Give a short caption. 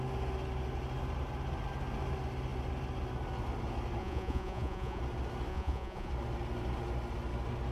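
Snowmobile engine running steadily at cruising speed, heard from on board the moving machine, with a constant low rumble and a steady whine that wavers slightly in pitch.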